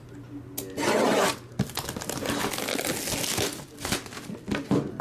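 Clear plastic shrink-wrap being torn and stripped off a trading-card box: a loud tear about a second in, then about two seconds of crinkling plastic, and a few light taps near the end.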